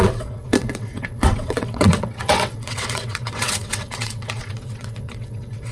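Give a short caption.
Kitchen knife cutting a block of canned ham on a plastic cutting board, each stroke a sharp tap, the taps coming faster.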